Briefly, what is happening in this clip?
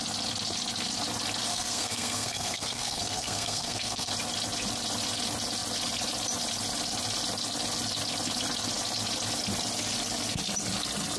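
Chapli kababs shallow-frying in hot oil in a cast-iron skillet.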